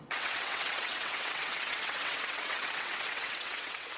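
Studio audience applauding: an even, steady clapping that starts suddenly just after the start and eases slightly toward the end.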